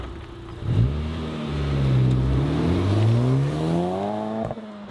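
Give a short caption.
Honda Civic Type R's turbocharged 2.0-litre four-cylinder, breathing through a freshly installed HKS Spec-L exhaust, accelerating hard past.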